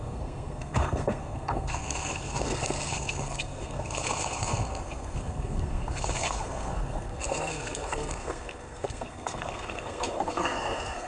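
Water splashing and sloshing beside a fishing boat as a hooked fish is brought thrashing to the surface, over the low hum of the idling boat motor. One sharp knock about half a second in.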